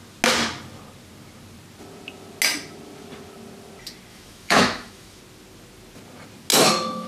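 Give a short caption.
A small magnet-backed circuit-board timer is smacked against one metal surface after another: stainless steel, a box grater, guitar strings.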